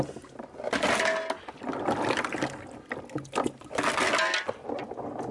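Freshwater mussel shells clattering and clinking against each other and their container, with water splashing, in several irregular bursts as the mussels are washed and moved.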